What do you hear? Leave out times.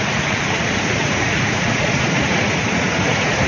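Steady rush of flowing creek water, an even hiss with no breaks.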